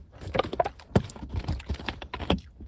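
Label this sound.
chewing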